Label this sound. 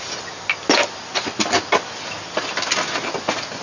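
metal parts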